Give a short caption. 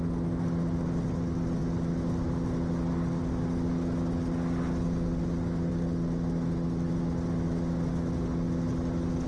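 Motorcycle engine running steadily at highway cruising speed, a constant hum that holds one pitch throughout.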